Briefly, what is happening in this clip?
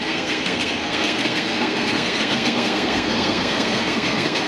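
Diesel-hauled freight train passing. First a steady high tone of several notes sounds while the locomotive approaches.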